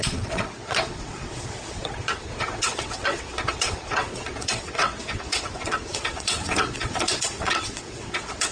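Ratcheting torque wrench clicking in short, irregular strokes as the lower control arm nut is tightened toward 127 foot-pounds.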